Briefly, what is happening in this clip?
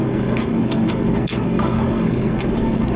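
Close-miked chewing and biting of a burger soaked in cheese sauce.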